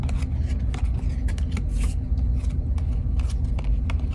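Gridiron Fantasy Football collectible cards being handled and flipped through one at a time: a run of soft, irregular card-stock clicks and slides.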